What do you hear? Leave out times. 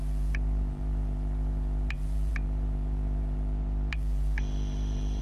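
LCD Charger TGX12 NiMH/NiCd battery charger, heard through contact microphones: a steady electrical hum with a buzzing whine on top.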